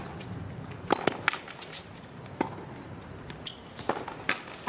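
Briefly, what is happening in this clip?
Tennis rally on a hard court.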